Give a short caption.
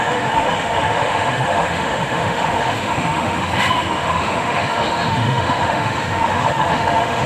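Homemade waste-oil stove burner running steadily: the rushing noise of the forced-air flame together with the small electric blower fan that feeds the burner through a pipe.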